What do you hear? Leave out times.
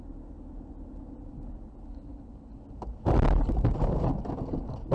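Steady road and engine hum inside a car on a snowy highway.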